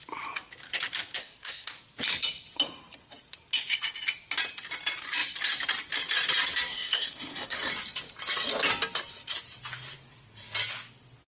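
Screwdriver and hands working a loosened, rust-stuck wheel bearing hub assembly out of a Dodge Ram 4x4's steering knuckle: a run of metal clinks, knocks and scrapes, busiest in the middle, stopping shortly before the end.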